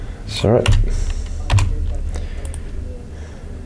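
A few scattered, separate keystrokes on a computer keyboard, as a date value is edited in a text field, over a low steady hum.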